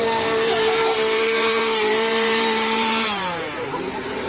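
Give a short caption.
Two-stroke chainsaw revved over and over.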